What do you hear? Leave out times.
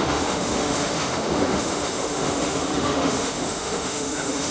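A train running on the line.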